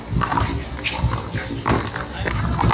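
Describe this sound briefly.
Rubber handball in a doubles rally: a string of sharp smacks as it is struck by hand and rebounds off the concrete wall and court, with players' shouts between the hits.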